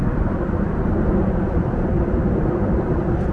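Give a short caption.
Steady low hum of distant city traffic, with a faint engine drone that slowly wavers in pitch.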